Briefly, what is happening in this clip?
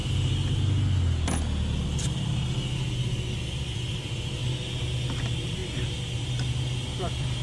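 A vehicle engine idling with a steady low hum, with scattered sharp metallic clicks from sockets and hand tools being handled at a truck wheel hub.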